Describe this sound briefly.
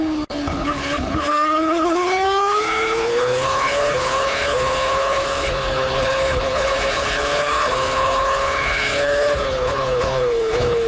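Ferrari F2012 Formula One car's 2.4-litre V8 heard from the onboard camera, revving up through the gears in short climbing steps and dropping away steeply under braking for corners several times.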